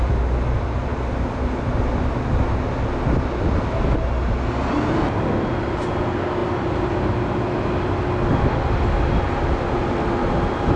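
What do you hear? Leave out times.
Boom crane truck's engine running steadily to drive the hydraulic boom while it lifts an air-conditioner condenser unit.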